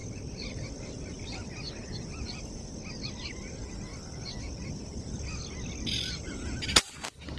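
Many small birds chirping and calling over a steady low rumble. A single sharp click comes near the end.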